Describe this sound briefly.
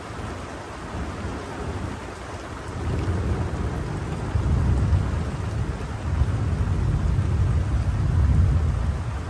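Tropical rain falling steadily, with rolling thunder.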